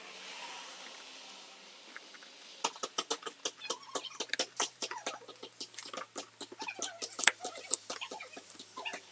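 Hobby knife cutting thin strips of masking tape on a newspaper-covered bench: a dense, irregular run of short scratchy clicks, several a second, starting about three seconds in.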